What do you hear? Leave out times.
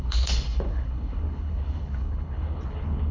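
Barber's hair-cutting scissors snipping and clicking through hair: a scatter of light blade clicks.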